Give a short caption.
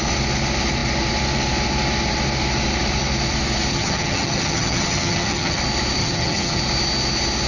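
Sand-pumping engine and pump running at a constant speed, a loud unchanging drone, mixed with the rush of high-pressure water jets blasting sand into slurry.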